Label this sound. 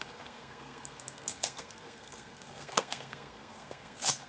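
foil wrapper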